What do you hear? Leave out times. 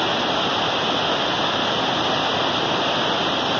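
Rocky creek rushing over rapids and small cascades.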